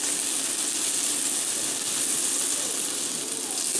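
Butter sizzling steadily as it melts and bubbles in a preheated cast iron skillet.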